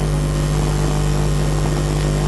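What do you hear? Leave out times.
Steady electrical mains hum over a constant background hiss.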